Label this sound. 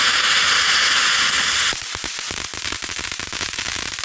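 firework fountain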